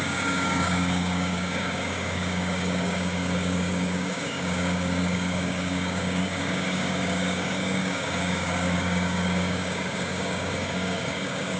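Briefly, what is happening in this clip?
Kubota DC-70 Plus rice combine harvester's diesel engine running steadily under load as it harvests in deep mud, a continuous low drone.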